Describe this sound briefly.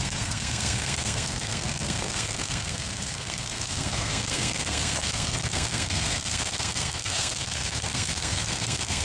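Steady rain pattering, many small drop ticks over an even hiss, with a low steady rumble underneath.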